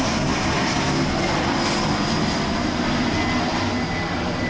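Steady, even rumble of distant engine noise.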